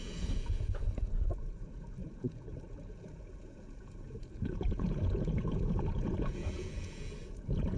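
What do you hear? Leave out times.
Diver breathing through a scuba regulator underwater. Five hissing inhalations through the demand valve sit between long bubbling exhalations that rumble and gurgle.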